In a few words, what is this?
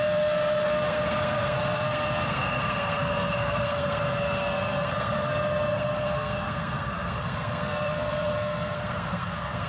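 jet engine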